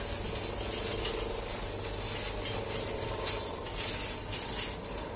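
Freshly puffed rice being tossed and poured out of a large iron roasting pan: a dry rustling with light scrapes and a few soft ticks, over a steady low hum.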